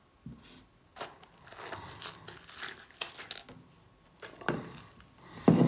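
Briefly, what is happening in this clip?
Shaving brush swirled and whipped through Taylor of Old Bond Street shaving cream in a lathering bowl: a steady crackling swish of the thick lather.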